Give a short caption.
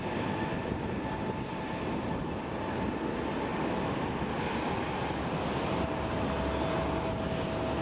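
Boeing 737-800's CFM56-7B turbofan engines running at taxi power as the airliner taxis: a steady jet whine with several high tones over a broad rush.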